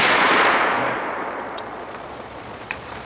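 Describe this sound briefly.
AR-15 rifle shots.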